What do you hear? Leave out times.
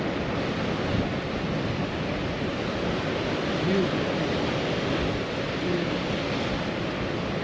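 Steady rushing noise of water below a spillway, with wind on the microphone.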